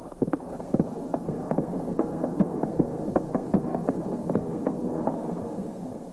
Sound effects > Natural elements and explosions
Fireworks echoing on facades
Fireworks echoing against the facades in my street